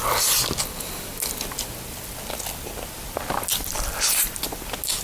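Close-miked mouth sounds of a person eating rice by hand: chewing and wet smacking, with a few sharper noisy bursts about half a second in and again around four seconds in, as he sucks sauce off his fingers.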